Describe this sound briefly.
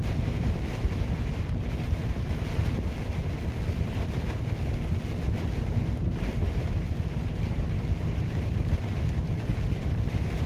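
Steady rushing noise of a vehicle driving at highway speed through a rainstorm, heard inside the cabin: rain on the body and windshield and tyres on wet pavement, with a constant low rumble.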